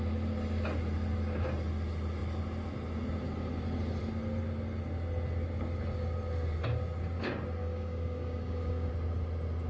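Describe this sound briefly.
Caterpillar 320C crawler excavator running steadily as it digs, its diesel engine holding a constant low hum with higher tones that rise and fall as the arm works. Several sharp metallic knocks from the bucket and arm cut through.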